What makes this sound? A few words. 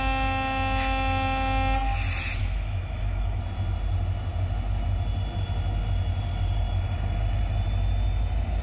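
locomotive horn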